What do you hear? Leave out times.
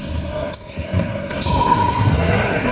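Basketball game on a hardwood court.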